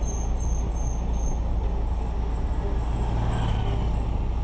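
Steady low rumble of riding in a vehicle through city traffic, engine and road noise. A motorbike passes close by about three seconds in.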